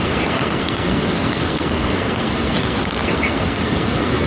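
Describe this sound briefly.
Steady patter of monsoon rain on floodwater.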